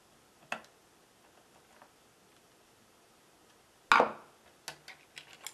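Hands handling the plastic parts of a toy RC car's battery compartment: scattered small clicks and taps, with one louder knock about four seconds in followed by a few quick clicks.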